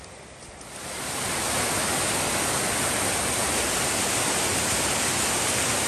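French Broad River rapids: whitewater rushing over a rocky ledge. The sound swells in about a second in and then holds as a loud, steady rush.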